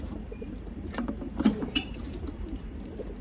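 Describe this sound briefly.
Many pigeons cooing steadily inside stacked metal transport crates.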